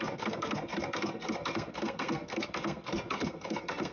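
Stover KE 1½ hp hit-and-miss engine coasting on its flywheels between firings, its mechanism clicking steadily about four times a second with no power stroke.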